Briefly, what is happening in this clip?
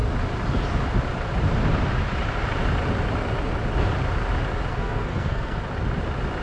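Steady low rumble of road and wind noise from a car driving in city traffic.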